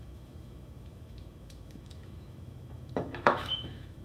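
Low room tone, then about three seconds in a short cluster of sharp clicks and knocks from small hard gadgets being handled by hand, followed by a brief high tone.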